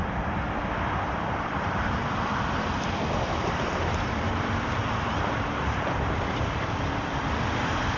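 The 2022 Chevy Colorado ZR2's 3.6-litre V6 engine running at low, steady revs over a steady low rumble.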